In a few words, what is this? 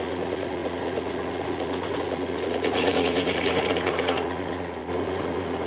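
drill press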